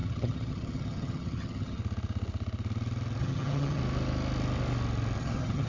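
Polaris ATV engine running at low speed as it rolls along, a steady, pulsing low drone that picks up slightly about three and a half seconds in.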